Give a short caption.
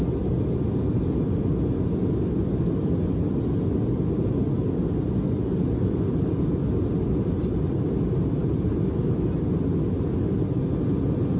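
Steady low roar heard inside the cabin of an Embraer E190 in its climb: its twin GE CF34-10E turbofans and the airflow over the fuselage, with a faint high whine above the rumble.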